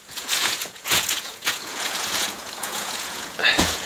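Rustling of fabric and loose plastic wrapping as a compressed gel memory foam mattress topper is unfolded and handled, with a few soft knocks and a louder thump near the end.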